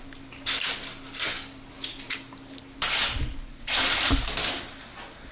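Typewriter mechanism clacking: a few sharp separate strikes, then two longer rattling strokes, each ending in a low thud.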